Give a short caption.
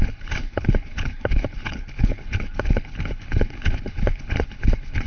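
A runner's footfalls on grass at a fast running pace, jolting the camera he carries: rapid, regular thuds.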